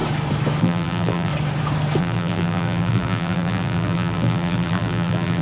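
Steady low drone of an idling engine, unchanging throughout, with a few faint light clicks over it.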